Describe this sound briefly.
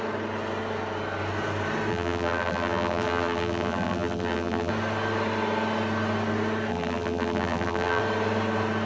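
Hoover Junior U1104 upright vacuum cleaner running, a steady motor hum with a high whine over it.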